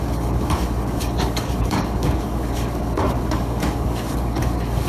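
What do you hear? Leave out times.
Bread dough being kneaded by hand on a plastic cutting board.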